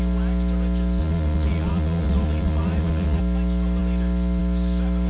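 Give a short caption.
Steady electrical mains hum with a stack of higher overtones, a recording-chain buzz on old broadcast tape.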